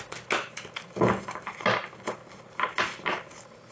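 A deck of tarot cards being shuffled by hand: a string of short, irregular slaps and flicks of the cards.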